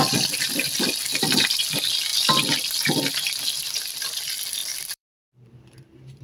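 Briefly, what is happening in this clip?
Chicken pieces frying in hot oil in a wok, a steady sizzle with a metal spatula scraping and knocking against the pan as they are turned.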